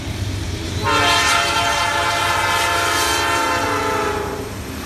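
Norfolk Southern freight locomotive's air horn blowing one long chord starting about a second in, its pitch sagging slightly as the lead engine passes, then a brief second blast near the end. The diesel locomotives' low rumble runs underneath.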